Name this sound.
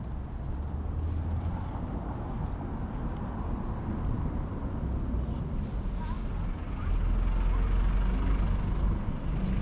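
road traffic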